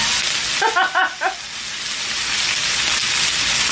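Pork belly, with whole garlic cloves and shiitake mushrooms, sizzling steadily in a frying pan. A short voice breaks in about a second in.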